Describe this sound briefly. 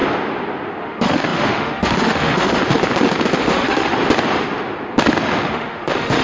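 Fireworks finale.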